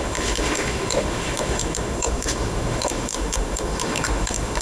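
A utensil ticking against a small glass bowl as an oil-and-vinegar dressing is whisked, about four light clicks a second, one louder near the middle.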